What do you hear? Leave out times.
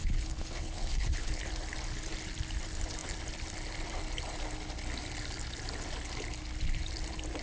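Water trickling and splashing over pebbles in a shallow stream, under a steady low hum.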